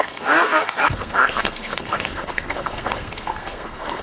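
Ducks quacking, a run of short repeated calls, loudest in the first second or so and fainter after.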